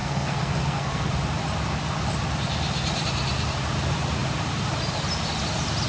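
Electric pet clippers running with a steady low motor hum while trimming a Pomeranian's paw fur. Faint high chirps come through now and then.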